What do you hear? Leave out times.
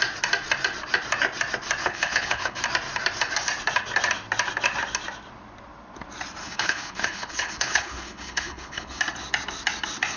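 Knife blade being sharpened by hand in a guided-angle jig: an abrasive on a guide rod is stroked quickly back and forth along the edge at a fixed 20° angle, making a steady, fast scraping.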